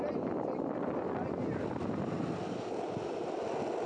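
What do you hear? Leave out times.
Skateboard wheels rolling over asphalt: a steady, loud rolling rumble that holds without a break.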